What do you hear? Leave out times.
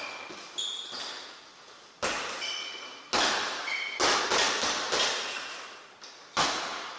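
Boxing gloves punching a double-end speed bag on elastic cords.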